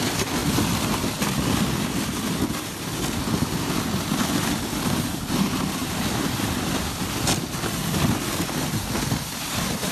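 A sled towed over snow behind an ATV: a steady rushing scrape of the sled on the snow mixed with the ATV's engine running ahead. A few knocks come over bumps, the clearest about two-thirds of the way through.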